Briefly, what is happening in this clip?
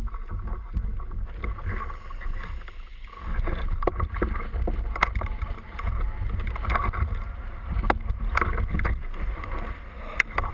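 Knocks and water noise against a small boat's fibreglass hull.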